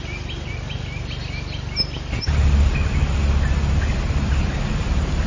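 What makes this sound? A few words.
bird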